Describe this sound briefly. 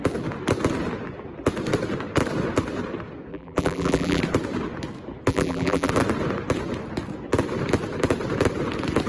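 Castillo aerial fireworks display fired at close range.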